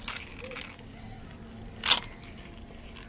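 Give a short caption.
Small plastic toy cars and building blocks being handled and knocked together: light plastic clicks and rattles.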